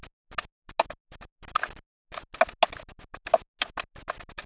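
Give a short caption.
Computer keyboard typing: faint, quick, irregular keystroke clicks in uneven runs with short pauses.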